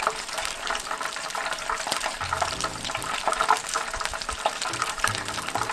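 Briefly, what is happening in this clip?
Battered prawns deep-frying as tempura in hot oil: a steady, dense crackle and sizzle of the batter cooking.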